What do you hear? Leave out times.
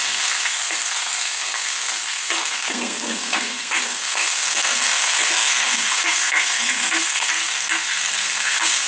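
Chopped onions and green chillies frying in hot oil in a metal kadai.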